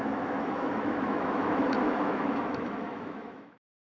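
Street traffic noise: a steady rushing sound of a passing vehicle that swells slightly about halfway through, then fades out and drops to silence just before the end.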